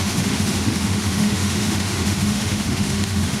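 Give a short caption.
Heavy rain pelting a Volvo S90 as it drives, heard from inside the cabin, over the low drone of tyres on the flooded road. The noise is dense and even throughout.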